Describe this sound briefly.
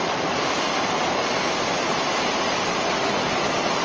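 Steady, even noise of running poultry processing line machinery, with no rhythm or change in level.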